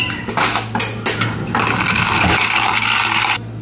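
Ice cubes and a spoon clinking in a glass mason jar of iced coffee: a few separate sharp clinks, then about two seconds of rapid continuous clinking as it is stirred, stopping abruptly.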